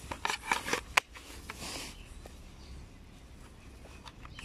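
A white hard slide-on case being pulled off a Casio fx-991CE X ClassWiz scientific calculator: rubbing and scraping, with a sharp click about a second in. Then quieter handling of the calculator.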